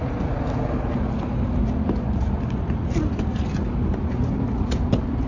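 Steady low rumble of nearby road traffic, with a faint steady hum under it and a few light taps scattered through.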